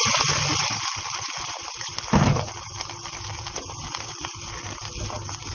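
Boiling vinegar, oil and water brine in a stainless steel pot bubbling as a heap of chopped green peppers is tipped in. The bubbling dies down over the first two seconds or so, then a wooden spoon faintly stirs the peppers.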